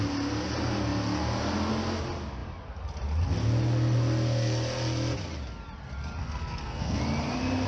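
Monster truck engine revving hard as the truck pulls away, in three pushes of throttle: a rise at the start, a long full-throttle stretch in the middle, and another rise near the end, with brief easings between them.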